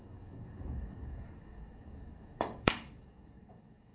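A snooker shot: the cue tip strikes the cue ball with a soft knock about two and a half seconds in, and a fraction of a second later the cue ball hits a red with one sharp, loud click, sending the red toward the corner pocket.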